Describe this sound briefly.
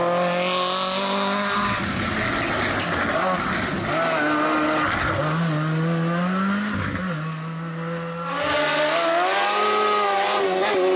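Competition cars passing one after another on a mountain hillclimb, rally cars and an open single-seat buggy, their engines revving high and falling back again and again through quick gear changes.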